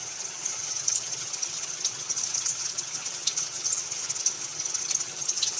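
Maggi noodle pakoras deep-frying in hot oil in a pan: a steady high sizzle with scattered small crackles and pops.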